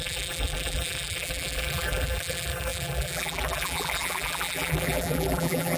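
Water rushing into the cabin of a sinking car, starting suddenly with a loud, low rumbling rush. About three seconds in, the in-car camera goes under and the sound turns to churning, bubbling underwater turbulence.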